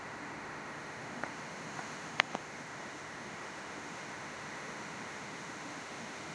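Steady rushing background hiss outdoors, with a few short sharp clicks a second and a half to two and a half seconds in, the loudest about two seconds in.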